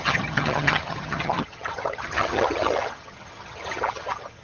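Water splashing and lapping at the river's edge, with several short splashes in the first second or so, then a softer steady wash.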